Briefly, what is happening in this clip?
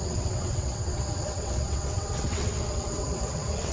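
Steady high-pitched insect chorus, an unbroken outdoor drone of crickets or similar insects.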